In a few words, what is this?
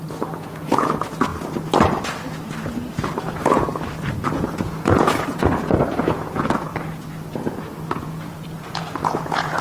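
tennis ball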